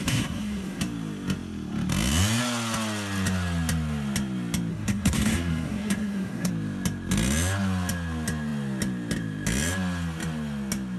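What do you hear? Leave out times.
Yamaha RX100 two-stroke single-cylinder engine running and being revved over and over in short throttle blips, the pitch rising and falling with each one.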